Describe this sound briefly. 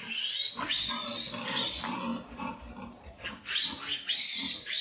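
Newborn piglets squealing loudly and repeatedly in high, wavering shrieks, the distress squeals of piglets being chased and caught by hand, with a couple of brief lulls.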